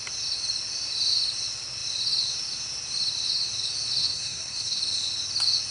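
Crickets chirping: a steady high trill with pulsed chirps repeating at an even pace, over a faint low hum.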